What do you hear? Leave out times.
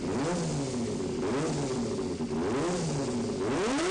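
Suzuki GSX-R250 inline-four engine revved while stationary: the throttle is blipped again and again, the pitch rising and falling each time. After a long rev it settles briefly at a steady fast idle.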